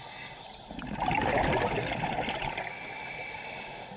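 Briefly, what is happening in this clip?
Scuba diver breathing through a regulator underwater.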